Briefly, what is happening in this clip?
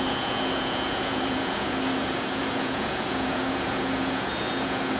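Okuma LB25 CNC lathe's spindle spinning its 12-inch three-jaw power chuck at 1,000 RPM: a steady whir with a thin high whine over it.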